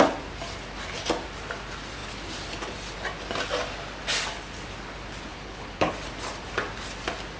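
Paper rustling and soft taps as the pages and a folded paper panel of a handmade journal insert are handled, turned and unfolded: a string of short, separate rustles, the loudest about four seconds in.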